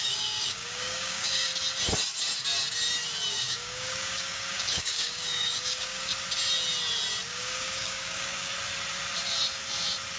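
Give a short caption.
Handheld cut-off grinder cutting through the car's metal exhaust pipe, a loud continuous grinding whine.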